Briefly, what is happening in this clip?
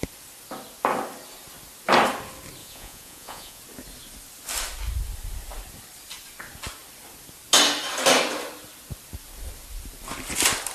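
Steel expanded-metal smoker grates and bracket rails being handled and set down on a table: irregular metal clanks, scrapes and rattles, with dull thuds.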